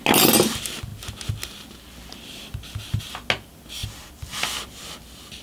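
Small hand tools, a pair of tweezers and a pry tool, set down on a tabletop with a brief clatter about half a second in. Then come a few light taps and clicks from fingers tapping a phone's glass touchscreen.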